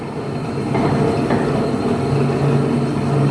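Electric meat grinder running with a steady low motor hum while sucuk meat dough is pressed down into its feed throat; the hum's low note grows stronger and uneven from about halfway through.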